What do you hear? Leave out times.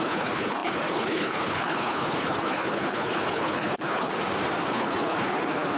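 Barudan multi-head embroidery machine running: a steady mechanical running noise with no pauses.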